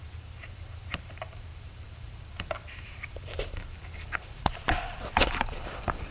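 Clicks and knocks of a clear plastic drill-bit case being handled, the sharpest about four and a half seconds in and again near the end, over a faint low hum.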